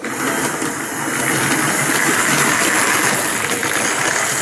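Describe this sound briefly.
Tri-ang model train running on its track.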